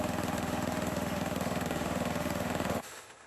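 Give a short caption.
Vintage Sears garden tractor's engine running steadily while it tows a trailer loaded with firewood.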